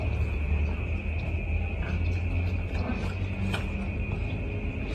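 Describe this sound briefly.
Crickets chirping in a steady, unbroken high trill over a low hum.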